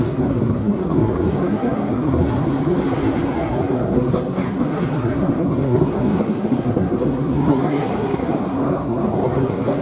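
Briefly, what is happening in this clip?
Double-stack intermodal container well cars of a freight train rolling past close by: the steady rolling noise of steel wheels on rail.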